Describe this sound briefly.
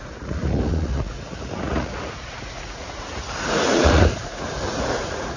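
Skis sliding and scraping over groomed, packed snow, with wind rushing over the microphone. The noise swells in several surges.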